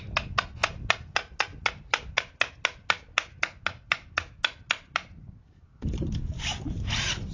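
Hammer driving a nail into a wooden fence picket: a quick, even run of about twenty strikes, about four a second, then a brief scraping rustle.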